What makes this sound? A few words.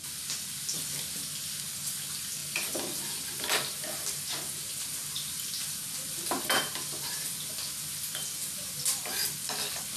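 knife chopping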